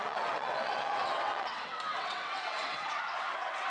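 Live sound of a high school basketball game in a gym: a ball bouncing on the hardwood court amid the voices of players and crowd. The sound changes abruptly a little under two seconds in.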